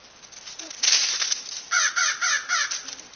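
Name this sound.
crow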